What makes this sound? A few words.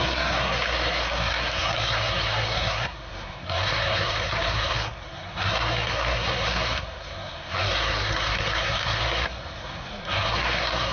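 tractor engine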